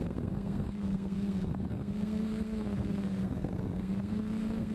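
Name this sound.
drone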